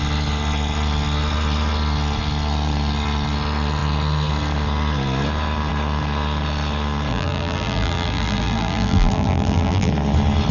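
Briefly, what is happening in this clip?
Needle scaler hammering on a Toyota Hilux's steel rear chassis rail, a steady buzzing rattle as it knocks off flaky paint and loose surface rust.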